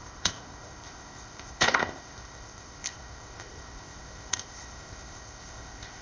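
Small metal clicks and taps as a vintage petrol lighter's steel case is worked with needle-nose pliers at its hinge and handled: about five sharp clicks, the loudest a short rattle about one and a half seconds in.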